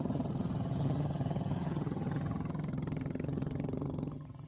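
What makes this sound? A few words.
motorcycle engine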